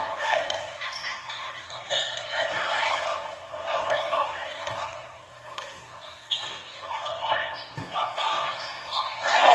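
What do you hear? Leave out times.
Basketball game in a gymnasium: a ball bouncing on the hardwood court and sneakers moving under the chatter of spectators, all echoing around the hall.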